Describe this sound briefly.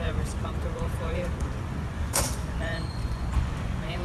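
Low, quiet talking over a steady low rumble.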